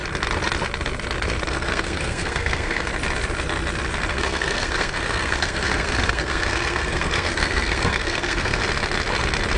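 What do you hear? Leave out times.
Segway Ninebot ES4 electric scooter riding along, its solid tyres rolling on the road with a steady rumble and hiss.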